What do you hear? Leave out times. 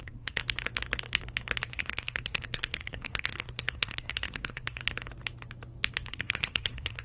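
Continuous typing on a gasket-mounted Jelly Epoch mechanical keyboard with a polycarbonate plate, lubed Durock POM switches and GMK keycaps: a poppy, muted clacking of keystrokes.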